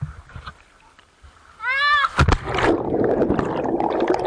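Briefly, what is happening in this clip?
Water rushing and splashing over and around a camera riding down a water slide into a pool.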